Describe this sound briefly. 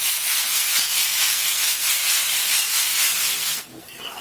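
Cracked corn grits rattling and hissing as they are shaken and sifted in a round bamboo sieve over a woven bamboo tray, in two long spells of steady shaking with a pause between. In the pause a farm fowl gives a quick run of about six short calls.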